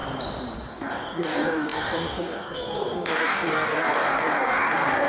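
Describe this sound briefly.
Table tennis ball clicking back and forth between bats and table in rallies, each contact a short, bright ping. Voices carry through the hall between points.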